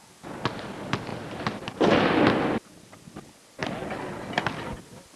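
Gym noise during basketball practice: sharp knocks and thuds inside patches of noise that start and stop abruptly. The loudest patch comes about one and a half seconds in and lasts under a second.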